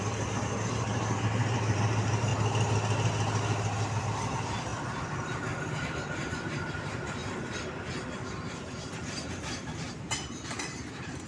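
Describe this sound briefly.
Diesel locomotive hauling a tank-car freight train.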